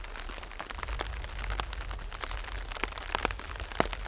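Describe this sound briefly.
Heavy rain pattering on a taut tarp overhead in dense, sharp drops, with a low rumble underneath.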